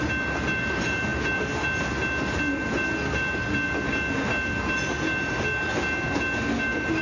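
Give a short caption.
Freight train of covered hopper cars rolling past at a grade crossing: a steady rumble and clatter of wheels on the rails. A steady high-pitched tone runs over it.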